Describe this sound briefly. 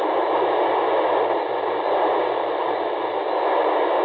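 Steady hiss from an FM radio receiver tuned to the SO-50 amateur satellite's downlink.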